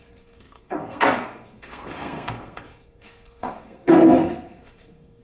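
Metal ladle scraping and knocking against an aluminium cooking pot as bean broth is scooped out, in several separate clatters, the loudest about three and a half seconds in. A faint steady hum runs underneath.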